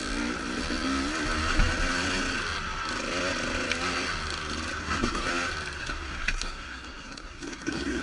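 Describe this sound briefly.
Dirt bike engine heard from the rider's own bike, the throttle opening and closing over rough forest trail.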